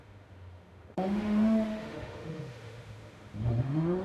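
Nissan GT-R R35's twin-turbo V6 engine accelerating. A steady engine note starts suddenly about a second in, then rises in pitch near the end.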